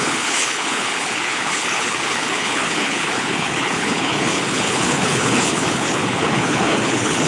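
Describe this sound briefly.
Fast mountain river rushing over rocks: a steady, unbroken whitewater noise.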